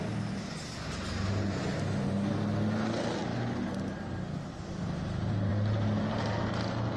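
Diesel engine of a semi-truck pulling a loaded trailer as it drives off, a deep engine note that swells and eases as it accelerates.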